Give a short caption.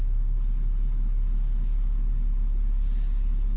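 Volvo B7TL bus's 7.3-litre diesel engine heard from inside the lower deck: a moderate rumble with a faint falling whine.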